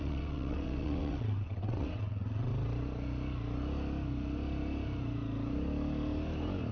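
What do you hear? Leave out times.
Dirt bike engine running as the bike picks its way down a rough trail, its revs stepping up and down with the throttle and dropping briefly a few times. Occasional knocks from the bike over rough ground.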